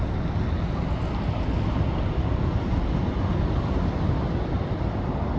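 Steady city street background noise: an even low rumble like distant traffic, with no distinct events.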